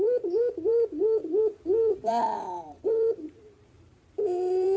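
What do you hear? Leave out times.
Puter pelung (Barbary dove, Streptopelia risoria) calling.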